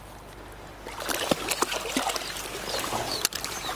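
Barbel splashing at the surface as it is drawn into a landing net: a run of short, sharp splashes beginning about a second in, over the running water of the river.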